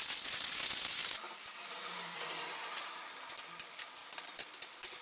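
Metal tubes of an IKEA RIGGA clothes rack being handled and fitted together during assembly: a loud scraping, rustling clatter for about the first second and a half, then a quieter run of light clicks and taps of tube on tube.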